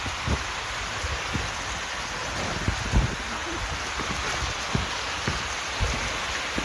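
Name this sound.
stream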